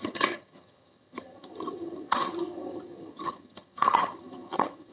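Close-miked eating: a person biting and chewing crunchy fried food, with sharp crisp crunches, the loudest about two seconds in and about four seconds in.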